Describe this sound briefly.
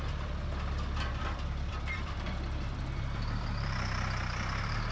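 1999 GMC C6500 medium-duty truck's engine idling with a steady low hum, with a few short bursts of hissing over it.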